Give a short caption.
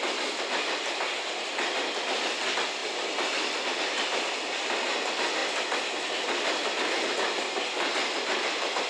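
A long JR Freight container train rolling past at speed behind an EF210 electric locomotive. Its wagons' steel wheels make a steady, loud rolling noise on the rails, with a regular clickety-clack as they cross rail joints.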